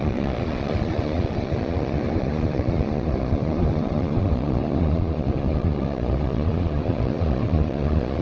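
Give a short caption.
Ocean surf breaking on the beach, mixed with wind buffeting the microphone: a steady, loud rushing rumble.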